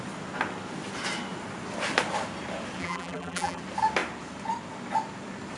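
Yamaha 125ZR's rear suspension loaded by a seated rider testing the rebound of a newly fitted Racing Boy E2 Line monoshock: scattered light knocks, then a series of short squeaks in the second half, over a faint steady hum.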